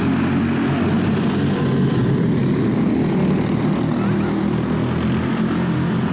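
A pack of quarter midget race cars with single-cylinder Briggs & Stratton Animal engines racing on a dirt oval. Their overlapping engines make one loud, steady drone.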